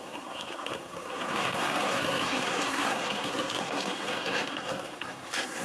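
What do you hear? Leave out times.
Tri-ang or Lima OO-gauge model train of tank wagons running close past on sectional track: a steady rattling whirr with many small clicks as the wheels cross the rail joints.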